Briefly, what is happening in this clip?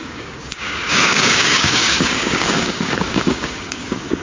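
A sharp click.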